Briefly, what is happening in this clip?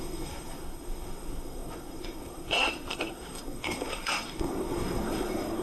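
A metal spoon and a ceramic cereal bowl clinking and clattering several times while breakfast is made.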